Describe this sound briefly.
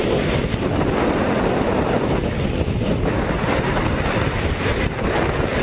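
Strong mountain wind blasting over a GoPro's microphone, a loud steady rush of noise.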